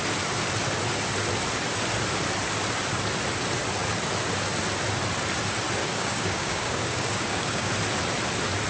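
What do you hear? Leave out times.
Mountain waterfall: falling water making a steady, even rush with no breaks.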